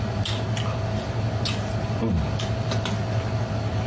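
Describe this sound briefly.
Close-miked eating sounds of a man chewing a taco.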